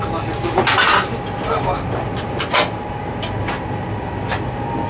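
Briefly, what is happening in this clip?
Diesel locomotive running, heard from inside its cab: a steady low drone with a constant high whine over it, and a few sharp knocks and clunks.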